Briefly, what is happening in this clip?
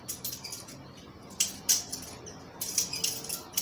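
Balisong (butterfly knife) being flipped open and closed, its handles and blade clicking and clacking against each other in quick irregular runs.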